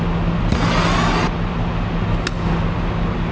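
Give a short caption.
A steady low machine hum.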